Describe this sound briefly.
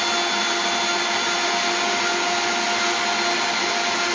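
Electric stand mixer running steadily at top speed with its dough hook, kneading pizza dough: a loud, even motor whine that holds one pitch.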